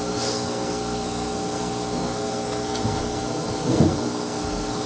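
Steady electrical hum and hiss from a PA system, with a faint knock about three and a half seconds in.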